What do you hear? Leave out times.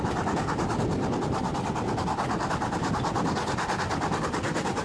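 Ex-GWR 0-6-0 pannier tank No. 5764 working its train, its exhaust beats coming in a rapid, even rhythm, heard from a carriage window along the train.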